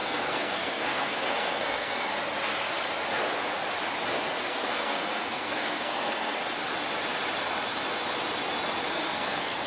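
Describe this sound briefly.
Steady mechanical running noise of a large lathe turning a long, heavy steel workpiece fitted with big steel rings, a continuous rumble and rattle without a break.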